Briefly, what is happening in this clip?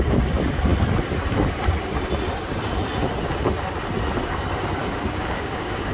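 Motorbike riding through city traffic: engine running, with road and wind noise rumbling on the microphone throughout.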